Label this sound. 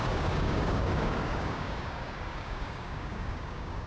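surf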